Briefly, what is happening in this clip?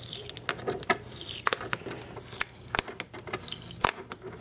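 Fingernails scratching and picking at packing tape and sticker residue on the ribbed plastic case of a Macintosh LC, with many irregular small clicks and scratchy peeling sounds.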